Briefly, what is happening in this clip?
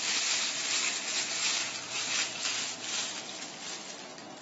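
Thin plastic supermarket bag crinkling and rustling as a cat licks it intently, a dense run of small crackles.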